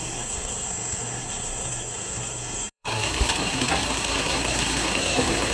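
A vehicle's engine running with a steady rumble. The sound drops out for an instant about three seconds in, then comes back louder, with a few short knocks and rattles.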